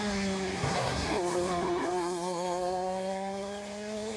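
BMW E36 3 Series race car engine at full throttle up a wet hillclimb. Its note drops as the car goes by, then climbs slowly as it accelerates away, with tyres hissing on the wet road.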